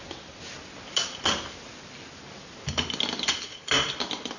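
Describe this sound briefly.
Wooden rolling pin rolling strudel dough out on a cloth-covered worktop, giving irregular soft clicks and knocks.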